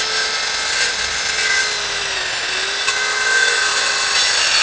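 Handheld electric circular saw cutting through a 2 cm wooden plank: a steady sawing hiss over the motor's whine, which sags slightly in pitch around the middle as the blade works through the board.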